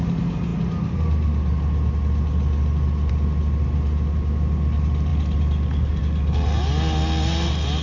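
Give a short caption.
A diesel engine runs steadily, with a chainsaw cutting in two stretches.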